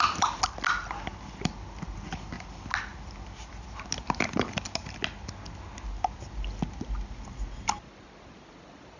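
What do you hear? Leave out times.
Hands squeezing and kneading a soft pink material in a glass bowl.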